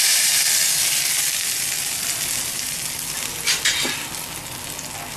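Hot tempering oil with mustard seeds and dried red chillies sizzling as it is poured onto a bowl of ground curry leaf chutney, loud at first and dying away over a few seconds. A few light clicks come about four seconds in.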